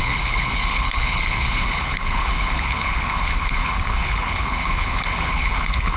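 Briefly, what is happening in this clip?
A truck driving steadily along a road: a continuous low rumble of engine and tyres with wind noise on the microphone, and a few faint knocks.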